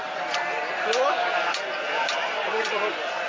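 Wooden treadle spinning wheel in use while wool is spun, giving a sharp click about every half second or so, six in all, over a murmur of voices.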